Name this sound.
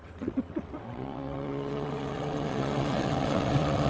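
outboard motor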